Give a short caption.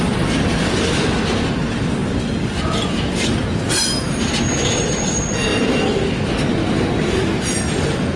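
Loaded well cars of a CSX double-stack intermodal freight train rolling past at a steady pace: a continuous low rumble with sharp clicks from the wheels over the rail joints.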